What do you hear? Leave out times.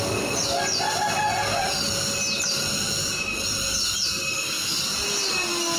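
Small caged songbirds chirping.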